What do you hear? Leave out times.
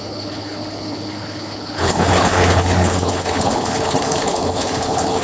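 Large CNC milling machine taking a cut in a C45 steel block.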